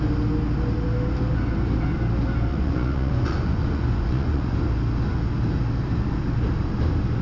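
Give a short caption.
Hankyu electric train pulling away and gathering speed.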